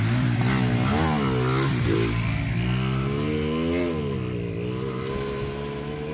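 Two street motorcycles launching from the start of a drag race and accelerating hard away, the engine pitch climbing and dropping several times as they rev through the gears. The sound fades over the last few seconds as they pull away.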